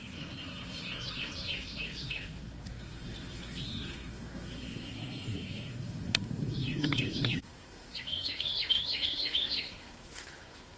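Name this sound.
songbird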